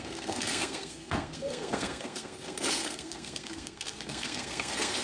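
Wrapping paper being torn and crinkled by hand, in irregular rustling bursts, with one sharp tap about a second in.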